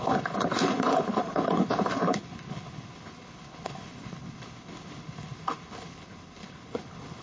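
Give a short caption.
A German shepherd puppy nosing a crumpled bag on concrete.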